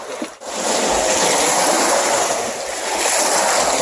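Waves washing onto the shore, mixed with wind on the microphone; the sound starts abruptly about half a second in and swells twice.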